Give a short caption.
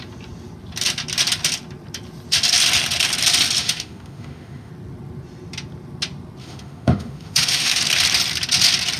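Aluminium foil on a baking sheet crinkling under gloved hands as raw meatballs are set down on it.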